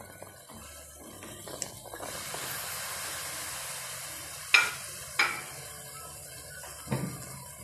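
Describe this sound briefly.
Potatoes, radish pods and fresh peas sizzling in masala in a karahi while a wooden spatula stirs them, with a steady frying hiss and repeated knocks and scrapes of the spatula against the pan.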